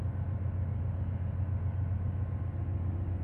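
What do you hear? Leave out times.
Steady low machinery hum of a ship's cargo control room, a constant drone from the vessel's running plant with no changes or distinct events.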